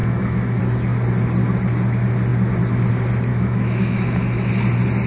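A steady low hum with no change in level and nothing else standing out.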